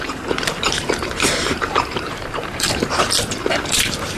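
Close-up mouth sounds of people chewing and biting into chicken and biryani rice eaten by hand: irregular wet clicks and smacks, the sharpest about four seconds in.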